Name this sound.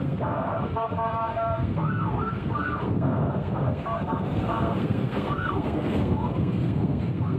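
vehicle horn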